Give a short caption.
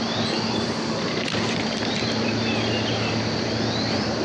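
Outdoor creek-side ambience: a steady high insect drone over a soft background hiss, with scattered bird chirps, including two short rising calls.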